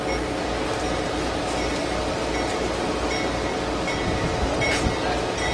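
Amtrak Downeaster passenger train approaching slowly, a steady rumble with a few faint short squeaks and a single click about four and a half seconds in.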